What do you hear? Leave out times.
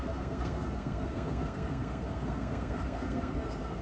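Miele W5877 front-loading washing machine running steadily, a low rumble from the drum with a steady motor whine over it.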